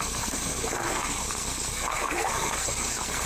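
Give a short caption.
Kayak paddle strokes.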